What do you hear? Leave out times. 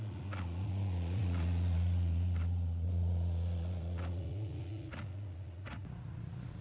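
Motor vehicles passing through a road bend: one engine swells.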